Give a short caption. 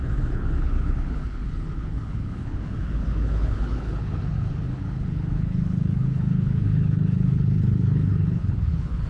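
Street traffic.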